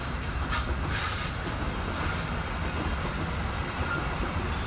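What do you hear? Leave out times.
Container freight wagons rolling past close by: a steady heavy rumble of steel wheels on the rails.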